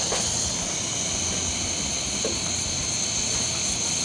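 Handheld gas burner torch running with a steady hiss.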